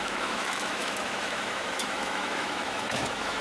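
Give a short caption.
Car and street noise.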